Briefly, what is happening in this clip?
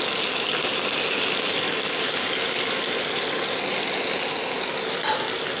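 Spiced tomato-ketchup masala paste sizzling in a non-stick frying pan on an induction cooktop.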